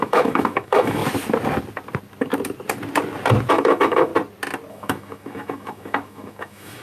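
Handling noise: scattered clicks and knocks of small objects being picked up and moved about, with two sharper knocks about a half and one seconds in and another near the middle.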